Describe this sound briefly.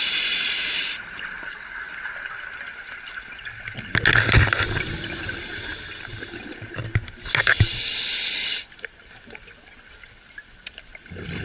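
Scuba diver breathing through a regulator underwater.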